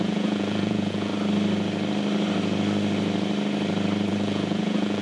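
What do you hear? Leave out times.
Cruise boat's engines droning steadily at constant speed, with a slow regular throb in the low end.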